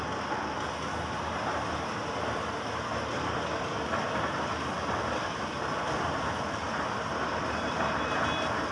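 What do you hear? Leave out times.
Gravity-feed air spray gun hissing steadily as it sprays paint.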